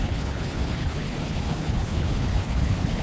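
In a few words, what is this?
river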